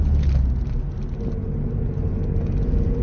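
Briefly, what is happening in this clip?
Car engine and road noise heard from inside the cabin while driving.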